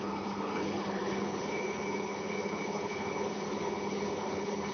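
Ankarsrum Assistent stand mixer running empty, its stainless steel bowl turning under the dough roller and scraper. It makes a steady motor hum with a high whine that rises slightly in pitch in the first second or so, then holds steady.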